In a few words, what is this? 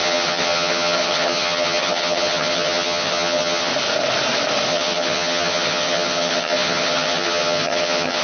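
frying pan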